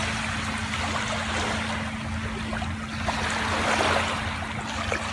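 Small waves lapping and washing on a pebbly sand shore: an even hiss of water with a steady low hum beneath it.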